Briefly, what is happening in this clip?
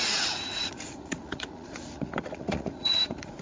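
Cordless screw gun running in short and longer bursts with a steady high whine, backing screws out of an RV slide-out's trim cap. Sharp clicks and knocks come between the runs.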